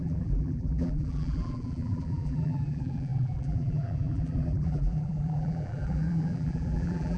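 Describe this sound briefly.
Mazda MX-5's swapped-in GM LS V8 engine heard from the onboard camera at racing speed.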